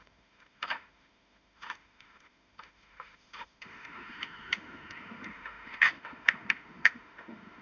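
Hands squeezing clear slime with clear jelly chunks in a glass bowl: separate squishy crackles about once a second. About three and a half seconds in, a steady hiss starts and clear cubes drop into a bowl of pink clear slime with several sharp clicks.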